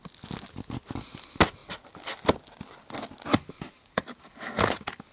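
Scissors cutting packing tape and cardboard on a shipping box, with irregular crackling, tearing and snapping and a sharper snap about one and a half seconds in.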